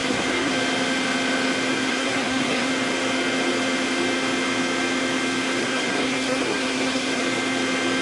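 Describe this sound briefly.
CNC milling center machining a steel index plate.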